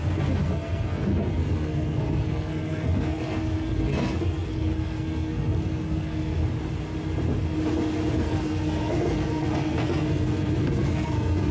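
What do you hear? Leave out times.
A Tokyu 8500-series electric commuter train running, heard from inside the car: a steady low hum from the running gear and traction motors, with wheels clacking over rail joints.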